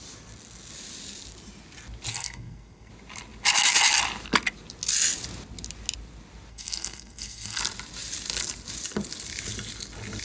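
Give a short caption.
Glossy slime being pressed and kneaded by hand into polystyrene foam beads and glitter in a glass tray: a steady crackling, crinkling squish.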